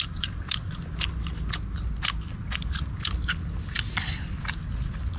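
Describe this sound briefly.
Close crunchy chewing of grilled small birds eaten bones and all.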